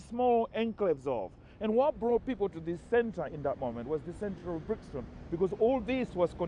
We are walking down Coldhabour Lane and across Brixton Market with the writer George Shire. He takes photographs. I fixed a bin-aural mic on his shirt… capturing his descriptions, memories and thoughts… an audio-walk through Brixton and its histories, the up-rise of black culture in the UK…
the recording is part of the NO-GO-Zones audio radio project and its collection: